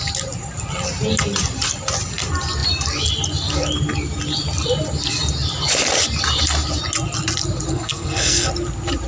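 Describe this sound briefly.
Eating rice by hand from a stainless steel plate: fingers mixing and scooping rice against the metal, with wet chewing and mouth clicks.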